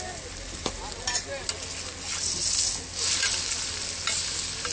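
Egg masala frying in oil on a flat griddle pan, sizzling steadily, with a metal spatula scraping and clicking sharply against the pan a few times.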